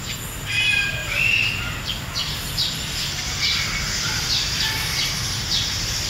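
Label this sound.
birds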